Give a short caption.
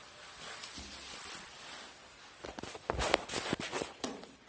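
Handling noise from a smartphone's cardboard retail box as it is turned over and its wrapping pulled off.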